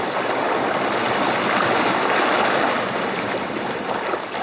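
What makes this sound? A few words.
ocean waves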